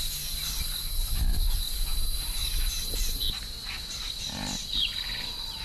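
Warthogs grunting a few short times over a steady high insect drone. A low rumble drops away a little past halfway.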